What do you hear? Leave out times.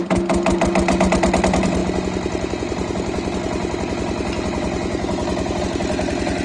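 An 8 hp single-cylinder diesel water-pump engine being cranked by hand.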